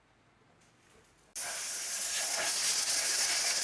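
Loud steady hiss of compressed air blowing. It starts abruptly about one and a half seconds in and cuts off sharply about two and a half seconds later.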